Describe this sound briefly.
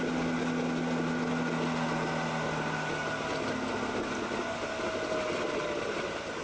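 Small ferry boat's engine running hard at speed with water rushing along the hull.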